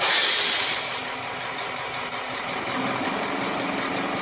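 Milk tanker truck's engine running. A loud hiss lasting under a second comes at the start, and the engine note rises and grows a little about three seconds in.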